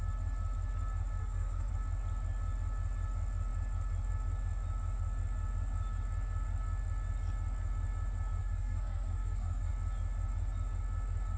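Diesel locomotive idling: a steady, loud low rumble with a fast, even pulse, and a faint steady whine above it.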